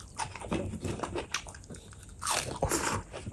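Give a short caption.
Close-miked eating sounds: chewing and crunching a mouthful of rice, fish curry and raw cucumber, a dense run of irregular crisp clicks with louder clusters now and then.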